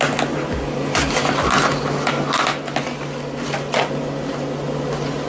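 Paper dollar bills and a clear plastic zip envelope in a ring binder being handled: scattered short crinkles and clicks, about a dozen, irregularly spaced.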